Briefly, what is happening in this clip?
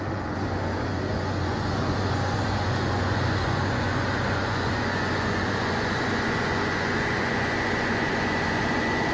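Wirtgen 2100 DCR cold milling machine at work.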